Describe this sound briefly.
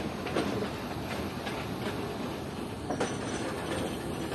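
Passenger train wheels rolling slowly over station track.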